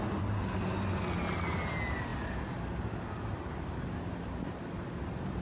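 Articulated hybrid-electric city bus pulling past close by, its drivetrain running with a steady low hum over road noise, growing fainter as it moves off. A high whine slides down in pitch about one and a half seconds in.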